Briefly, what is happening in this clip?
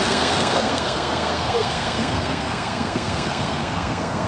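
Traffic passing on a wet road.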